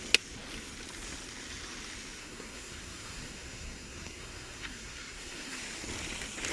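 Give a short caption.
Mountain bike rolling down a rocky dirt singletrack: a steady rush of tyre noise, broken by frequent clicks, knocks and rattles as the bike goes over rocks and roots.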